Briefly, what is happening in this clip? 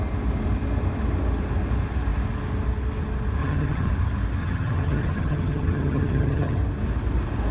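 Cab of a BB 7200 electric locomotive under way: a steady low rumble of the running gear on the track, with a faint whine that slowly climbs in pitch as the train gathers speed. Now and then there is a brief click.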